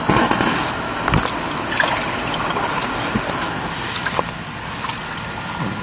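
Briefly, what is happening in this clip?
Baby splashing in the water of an inflatable paddling pool.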